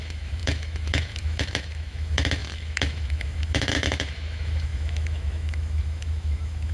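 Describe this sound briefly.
A consumer firework cake (multi-shot battery) fires shot after shot.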